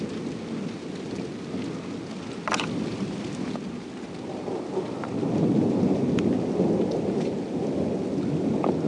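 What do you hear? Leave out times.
Steady rain and rolling thunder in a thunderstorm.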